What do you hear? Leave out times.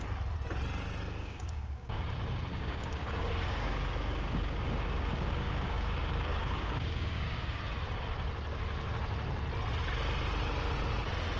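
Yamaha Grand Filano scooter being ridden: engine and road noise under a steady rush of wind over the microphone.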